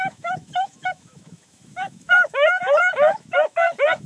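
A pack of beagle hounds giving tongue: short, pitched barks, spaced out at first, then from about two seconds in several hounds barking rapidly over one another. This is the cry of a hound pack running a scent line.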